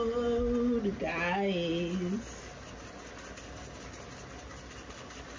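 A woman humming: one held note, then a short gliding one, in the first two and a half seconds. After that, a quieter steady sizzle with fine crackling from the pot of meat, onions, tomatoes and green pepper frying on the stove.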